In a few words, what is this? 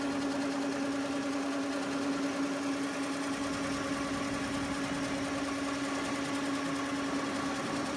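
quilting machine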